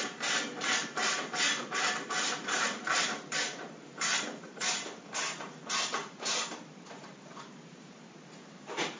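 Ratchet handle clicking in repeated back-strokes as a bolt on the lawnmower engine is wound in, about two to three strokes a second, slowing and stopping about six and a half seconds in, with one more stroke near the end.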